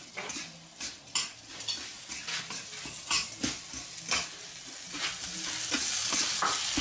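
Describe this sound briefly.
Metal ladle scraping and clinking against a metal wok as chopped food is stirred in hot oil, with a frying sizzle.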